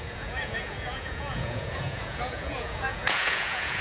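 A starting gun fires once, about three seconds in, starting a 60 m sprint heat: a single sharp crack that rings on in the hall's reverberation. Before the shot there is a steady murmur of crowd chatter.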